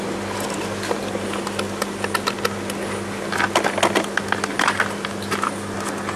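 A meerkat chewing a frozen treat: irregular small crunches and clicks, busiest in a cluster about three and a half to four and a half seconds in, over a steady low hum.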